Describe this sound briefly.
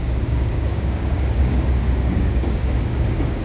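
A diesel-hauled passenger train of BR Mark 1 coaches rolls along the platform, with the locomotive's engine running steadily under the rumble of the coaches.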